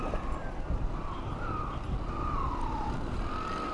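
Motorcycle engines running on a dirt track, with a whining note that rises and falls in pitch as the throttle changes. Heavy wind rumble on the camera microphone sits underneath.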